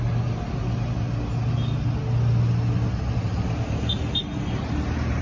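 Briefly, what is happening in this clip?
Motorcycle engine running steadily at low speed amid street traffic.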